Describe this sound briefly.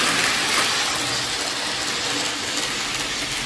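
H0-scale AVE 103 model train running around an oval layout.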